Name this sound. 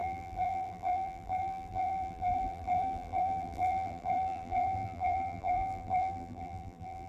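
crossing bell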